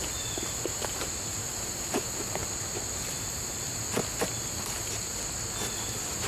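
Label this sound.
tree bark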